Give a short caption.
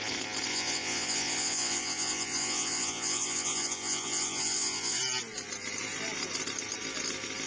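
Small two-stroke gasoline engine of a large-scale RC buggy.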